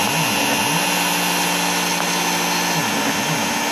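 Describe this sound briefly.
Bosch Colt trim router in an OX CNC machine spinning steadily as its 1/32-inch single-flute bit cuts foam board, with a vacuum running alongside. The machine's motors whine, dipping and rising in pitch several times as the gantry changes direction.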